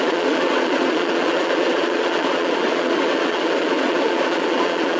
Castell de Sant Ferran, Alicante, Spain - (17) Ventillator on the Castell de Sant Ferran
Stereo recording of the ventillator on the Castell de Sant Ferran
recorded with Zoom H2n
sound posted by Katarzyna Trzeciak